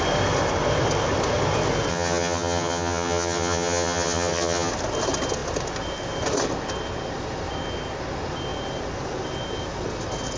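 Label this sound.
construction machinery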